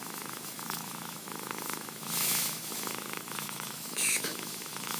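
A flat-faced long-haired cat purring softly and steadily while being stroked under the chin, with a couple of short hissing noises near the middle and about four seconds in.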